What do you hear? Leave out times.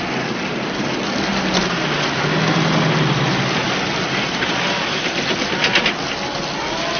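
Steady rain with a vehicle engine running as a car pulls up beside a stopped truck.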